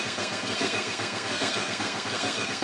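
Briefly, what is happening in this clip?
Train sound: a steady, rhythmic chugging clatter.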